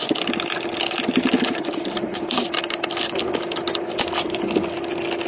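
Hand screwdriver backing out the screws that hold a fan motor to its rear housing: a run of small, irregular clicks and scrapes. A faint steady hum runs behind it.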